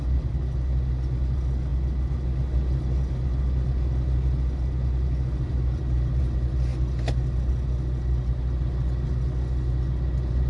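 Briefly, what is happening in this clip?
Rotax 912 four-cylinder engine of a PS-28 Cruiser light aircraft turning its propeller at low taxi power, a steady drone heard from inside the cockpit.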